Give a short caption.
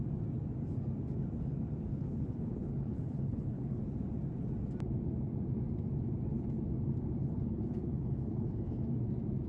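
Steady in-flight cabin noise of an Airbus A330-200 airliner: an even, low rumble of engines and airflow heard inside the cabin at a window seat.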